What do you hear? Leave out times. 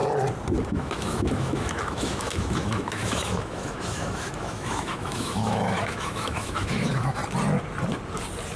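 Golden retrievers play-fighting.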